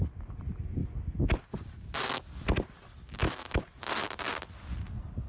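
Firework mine shells firing one after another from a mortar rack: about five sharp bangs in quick succession from about one and a half seconds in, with two longer hissing rushes between them.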